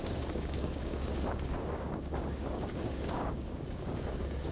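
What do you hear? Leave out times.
A 4WD driving along a wet, muddy bush track, heard from a camera mounted on the outside of the vehicle. There is a steady low engine and tyre rumble with wind buffeting the microphone, and scattered knocks and splashes from the tyres on the wet track.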